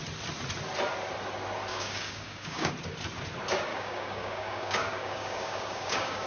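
Vertical form-fill-seal packaging machine running: a steady hum under sharp clicks and knocks about once a second as it cycles through bags.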